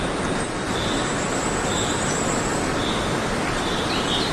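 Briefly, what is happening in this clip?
High-pitched chirping and calls of small birds, heard off and on in short spells, over a steady outdoor hiss.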